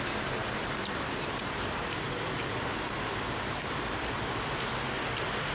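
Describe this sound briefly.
Steady road traffic noise, the running engines of passing vehicles, with a few faint clinks of a spoon and fork against a soup bowl.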